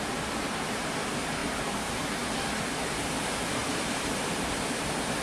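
Steady, even rushing noise of wind and choppy sea waves.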